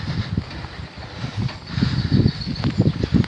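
A pony's hooves on grass and the rattle and knock of the four-wheeled carriage it is pulling, growing louder and busier about halfway through as it passes close by.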